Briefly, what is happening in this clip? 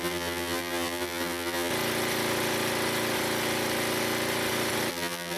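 Old 11 HP Briggs & Stratton gas engine running steadily, driving a log splitter.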